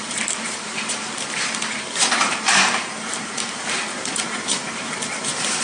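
Origami paper being folded and creased by hand: soft rustles and crinkles of the paper, with one louder sharp click about two and a half seconds in.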